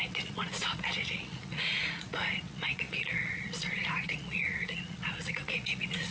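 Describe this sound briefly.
A woman whispering close to the microphone over a steady low hum.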